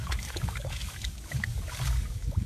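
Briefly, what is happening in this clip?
Scattered small squelches and splashes of wet mud and water, as if hands are digging at a muddy fish hole, over a steady low rumble on the microphone.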